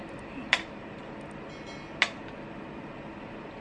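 Ceramic spoon clinking against a glass bowl twice, about a second and a half apart, while scooping up a rice ball, over a steady low room hum.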